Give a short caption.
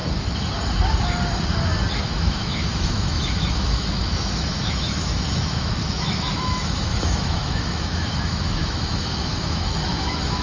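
Dusk ambience of a steady, high-pitched insect chorus, crickets among them, over a constant low rumble.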